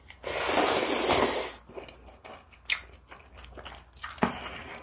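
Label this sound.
noodle slurping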